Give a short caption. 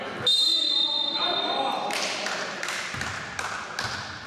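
A basketball game in a gym: the ball bouncing on the floor, short high sneaker squeaks and players calling out.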